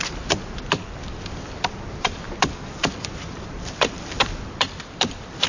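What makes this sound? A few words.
hatchet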